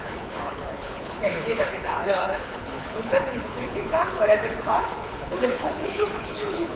Flughafen Tegel, Berlin Tegel Airport (TXL), Terminal C - dot matrix
a group of airport staff talking at the gate entrance. a needle printer buzzing and spewing out long band of paper.
Berlin, Germany, 3 April, 09:22